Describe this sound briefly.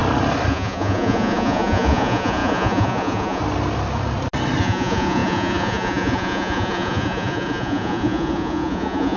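Off-road vehicle engines running, ATVs or a UTV, heard in several sections that cut abruptly from one to the next.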